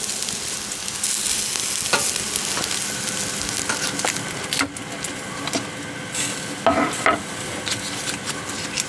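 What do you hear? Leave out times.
Sausages sizzling on a wire grill grate over an open wood fire.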